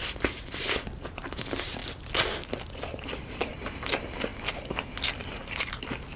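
A bite into a Lotteria Mozzarella In the Burger, then close-miked chewing with many short, crisp crunches and crackles.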